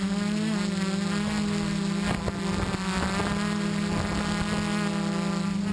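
Xaircraft X650 quadcopter's electric motors and propellers running close to the mic with a steady hum. Higher tones waver up and down in pitch for a few seconds as the motor speeds shift.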